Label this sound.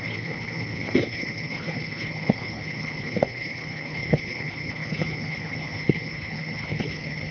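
footsteps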